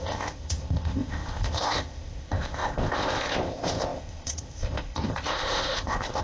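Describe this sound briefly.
US pennies clinking against each other and against a tabletop as they are picked up, dropped and pushed around by hand: many quick, irregular clicks with short scrapes of coins sliding across the table.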